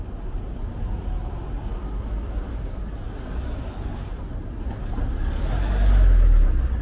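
A car driving past close by: a steady low rumble of street traffic, with engine and tyre noise swelling to a peak about five and a half to six and a half seconds in and then fading away.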